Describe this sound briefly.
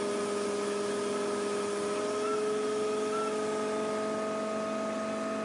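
Hydraulic power unit on a valve test bench running with a steady whine, its pitch dipping slightly and recovering a few times as the load changes.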